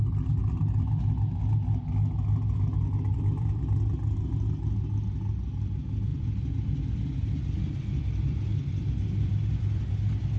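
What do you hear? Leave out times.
LS1 5.7-litre V8 idling steadily through Speed Engineering 1 7/8-inch stainless long-tube headers and a 3-inch stainless true dual exhaust with quad tips: an even, low exhaust note.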